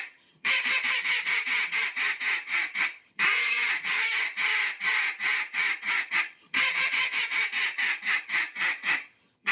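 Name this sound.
duck call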